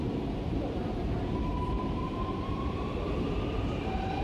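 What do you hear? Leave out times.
Electric multiple-unit commuter train heard from inside a passenger car as it pulls away and gathers speed: a steady rumble of wheels and running gear. Over it the electric traction motors whine.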